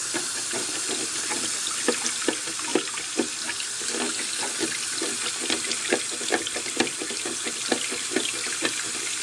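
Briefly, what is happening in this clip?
A tap running into a bathroom sink while a plastic Lego base plate is rinsed and rubbed under the stream, with frequent small clicks and knocks of the plate.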